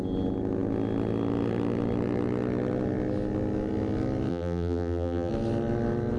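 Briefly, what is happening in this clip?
Motorcycles riding together at speed, among them a Benelli 300 and a Yamaha R15 V4 with an aftermarket SC Project exhaust, giving a loud, steady engine drone.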